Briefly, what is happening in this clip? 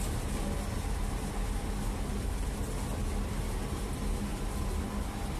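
Bakery machinery running: a loud, steady, low hum and rumble with a faint whine, from the dough machines and oven.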